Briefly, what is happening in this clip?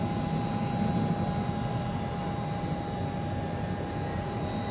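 Airbus A350's Rolls-Royce Trent XWB jet engines running as the airliner taxis: a steady rumble with a constant high whine over it.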